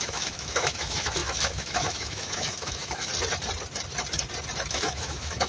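Heavy rain pattering faintly on a parked car's roof and windows, heard from inside the cabin as a dense spatter of tiny drop hits.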